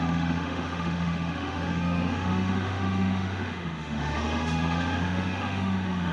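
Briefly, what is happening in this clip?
Caterpillar D6R XL bulldozer's diesel engine running while it works, with a pulsing throb and the pitch and loudness shifting as the load changes.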